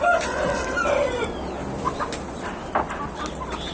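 Rooster crowing once, a call about a second and a half long that falls away at the end; a few faint short clicks follow.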